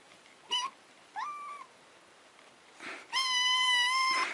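Kitten meowing three times: a short high meow, then one that rises in pitch, then a long, loud, steady meow near the end.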